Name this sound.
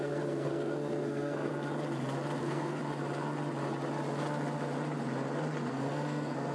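race car engine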